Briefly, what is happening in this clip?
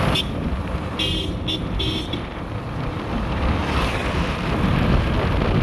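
Road traffic noise on a busy town street, heard while moving.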